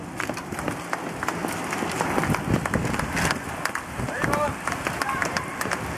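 A pack of road racing bicycles rides close past: a steady rush of tyres and drivetrains with scattered sharp clicks throughout. Faint voices come in about two-thirds of the way through.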